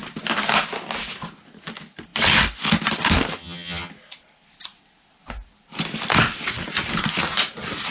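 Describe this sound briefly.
Cardboard shipping box being opened by hand: packing tape cut and ripped, flaps pulled open and packing material rustling, in a run of short, sharp scrapes and tears.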